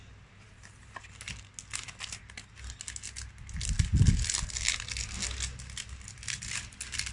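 Crinkling and tearing of a trading-card booster pack wrapper as it is handled and opened, a dense irregular crackle that starts about one and a half seconds in.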